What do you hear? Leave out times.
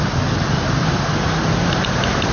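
Steady street traffic noise: a continuous low rumble of passing vehicles' engines and tyres.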